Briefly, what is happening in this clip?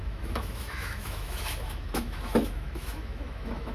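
Handling sounds as a printer is worked out of its polystyrene packing insert: scattered knocks and short squeaks of plastic and foam, over a steady low hum.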